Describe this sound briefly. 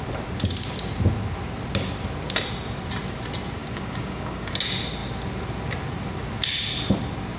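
Click-type torque wrench ratcheting in short bursts of clicks, with a few sharper clicks among them, as the cross-bolt nuts of a bulls-eye sight flow indicator are tightened in stages to 5 foot-pounds to load the sight glass evenly.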